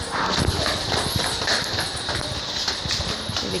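Footsteps hurrying down a flight of stairs: a quick, uneven series of knocks, the loudest about two-thirds of a second in.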